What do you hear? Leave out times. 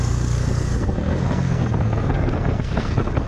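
Motorcycle engine of a Philippine tricycle (motorbike with a sidecar) running under way, heard from inside the sidecar. Its pitch shifts up and down several times with the throttle.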